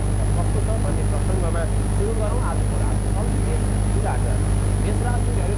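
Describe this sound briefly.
A man talking over a loud, steady low hum that runs unbroken, with a faint steady high whine above it.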